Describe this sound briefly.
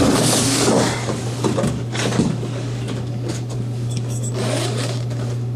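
Crinkling of plastic wrapping and rustling of fabric as a compressed foam bean bag chair and its cover are unpacked, with a zipper being worked along the cover. A single sharp knock.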